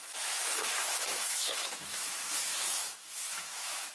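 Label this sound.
clothing rustle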